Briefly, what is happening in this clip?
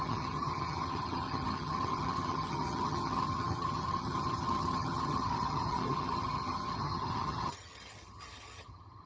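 Blowtorch flame hissing steadily.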